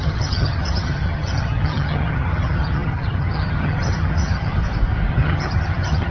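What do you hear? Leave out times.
Outdoor ambience: a steady low rumble throughout.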